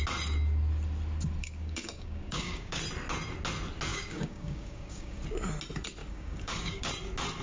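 Light hammer taps on metal, driving a new ball bearing into the electric motor housing of a centrifugal water pump. The taps come in two quick runs of about three a second, with a pause between them.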